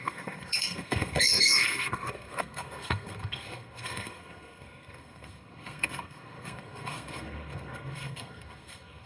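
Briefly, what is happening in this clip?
Lovebirds chirping in short calls among bursts of wing flapping, rustling and knocks, coming irregularly.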